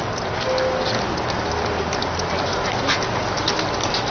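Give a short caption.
Footsteps of a stream of runners on a paved path: irregular light slaps of running shoes over steady outdoor background noise.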